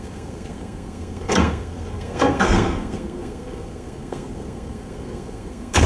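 A room door being opened and shut: a knock about one and a half seconds in, a rattling clunk a second later, and a louder thud near the end.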